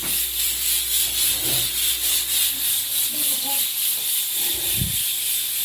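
Steady sizzling hiss of pork cooking, pulsing evenly about four times a second, with faint voices in the background.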